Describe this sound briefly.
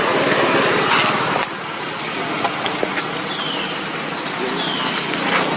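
Outdoor ambience.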